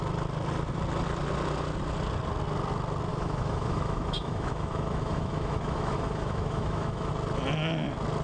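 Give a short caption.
A small motorcycle's engine running steadily at cruising speed, with road and wind noise.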